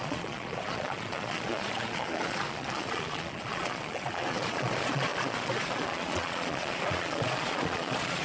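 Pool water splashing and sloshing as a child swims and kicks, with irregular splashes that come more often and a little louder in the second half.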